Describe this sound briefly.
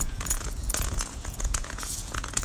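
Handling and rustling noise from a phone recorder carried while walking: many irregular clicks and crackles over a low rumble.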